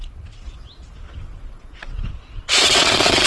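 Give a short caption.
AOSTOK 6-inch battery mini chainsaw running and cutting into a branch.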